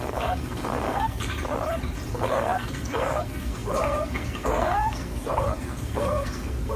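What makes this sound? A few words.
guinea pig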